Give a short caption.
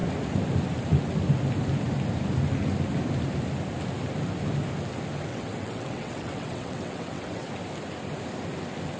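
Heavy rain pouring steadily onto corrugated metal roofs and leaves.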